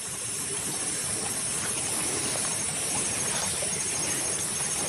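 Footsteps on a dirt footpath strewn with dry leaves, with a faint, rapid, high insect trill behind them from about one and a half seconds in.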